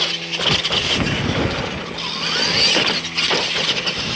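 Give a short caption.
Two radio-controlled Clod-style monster trucks racing on a dirt track: their electric motors whine and rise in pitch as they accelerate, with several sharp knocks as they bang over the ramps.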